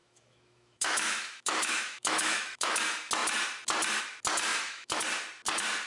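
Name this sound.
nail gun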